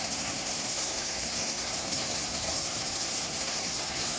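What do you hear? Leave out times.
Waterfall, a steady rush of falling water cascading over rock steps, with a strong hiss in the highs.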